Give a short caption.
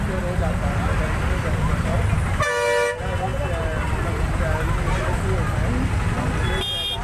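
Vehicle horns in road traffic.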